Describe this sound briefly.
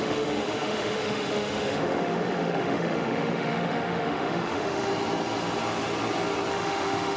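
War-film soundtrack played loud through a large multi-speaker home theatre: a steady, heavy drone of bomber aircraft engines.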